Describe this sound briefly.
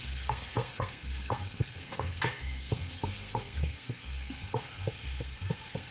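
Margarine sizzling as it melts in a hot pot, starting suddenly as it drops in, with frequent sharp pops and a wooden spoon stirring it around.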